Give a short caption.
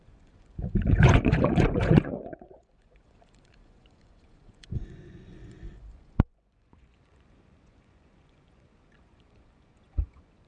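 Scuba breathing heard underwater.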